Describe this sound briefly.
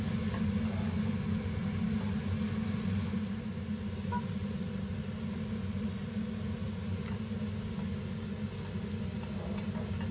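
Egg and green onions sizzling as they fry in a ceramic-coated pan, stirred with a plastic spatula, with a few light taps of the spatula. A steady low hum runs underneath.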